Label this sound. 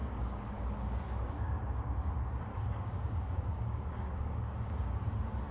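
ambient hum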